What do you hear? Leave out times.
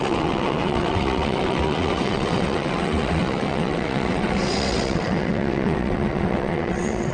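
521 series electric train pulling in along the platform: its motor whine slides in pitch over the rumble of wheels on rail.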